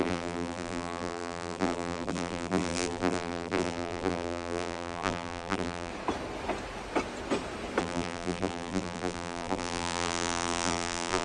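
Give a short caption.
Narrow-gauge train wheels clattering over rail joints and switch frogs, a steady rumble broken by many irregular knocks and clicks.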